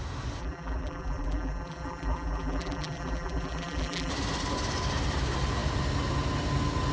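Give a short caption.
Freight train passing close, led by an NR class diesel-electric locomotive (GE Cv40-9i): a steady low engine drone with the rumble of wheels on track.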